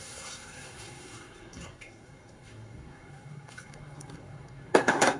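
Water poured from a glass into chicken curry in a pressure-cooker pot, splashing and dripping. A loud clatter comes near the end.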